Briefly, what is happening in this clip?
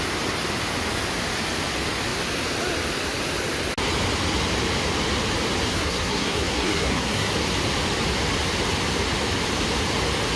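Loud, steady rushing of a waterfall and whitewater cascade.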